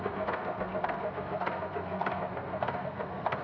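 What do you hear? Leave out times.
1919 Economy 2½ hp Model E hit-and-miss engine running unloaded: a fast, even clatter throughout.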